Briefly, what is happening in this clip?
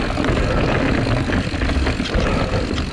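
Calibre Sentry full-suspension mountain bike being ridden over rough dirt singletrack: steady tyre noise on the trail with frequent knocks and rattles from the bike as it crosses roots and bumps.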